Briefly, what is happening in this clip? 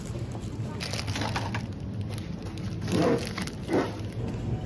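Plastic food packaging crinkling and rustling as bagged rice and sliced bread are handled, over a steady low background hum.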